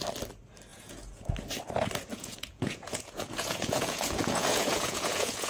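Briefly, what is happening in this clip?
Hands tearing open a cardboard parcel box: scattered short rips and knocks of cardboard.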